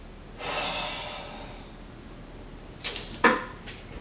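A breathy whoosh about half a second in that fades over a second, then a quick cluster of sharp clicks and knocks near the end as an interior door is handled.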